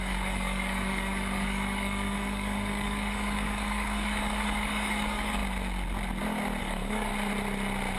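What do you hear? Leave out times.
Shifter kart's two-stroke engine at high revs, heard from on board the kart. The engine note dips briefly several times and climbs straight back, as it does through the gears on a flying lap.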